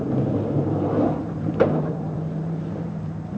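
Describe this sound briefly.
Skateboard riding a drained concrete pool: wheels rolling over the concrete, with repeated sharp clacks and knocks from the board and trucks.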